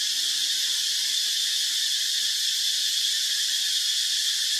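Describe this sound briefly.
Loud, steady chorus of insects, a high continuous drone without breaks.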